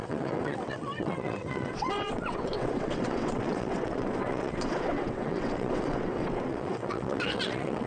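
Wind rushing over the microphone on a moving pontoon boat, with boat and water noise underneath. A brief high-pitched voice cuts in about two seconds in and again near the end.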